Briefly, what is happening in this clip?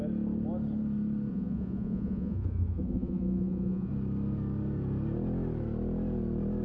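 ATV engine running under load on a rough dirt trail, its note rising and falling several times as the throttle is opened and eased off.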